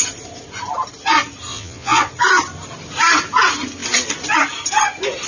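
A dog barking repeatedly in short, separate barks, mixed with the wing flapping of a Muscovy duck being held up.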